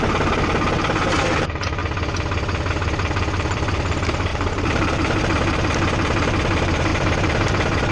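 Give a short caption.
New Holland TN70DA diesel tractor engine running with a steady, even rhythm, heard partly from inside the cab.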